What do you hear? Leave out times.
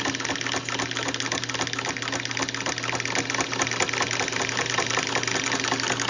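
1954 Singer 99K sewing machine stitching a seam at the longer stitch length, driven by its belt-driven electric motor: a fast, even clatter from the needle mechanism over a steady motor hum.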